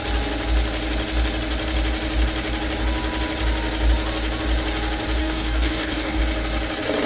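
Jack F4 industrial lockstitch sewing machine running steadily while stitching a seam in cotton fabric, with a rapid, even stitching rhythm; it stops near the end. It is sewing cleanly with a freshly fitted size 18 needle.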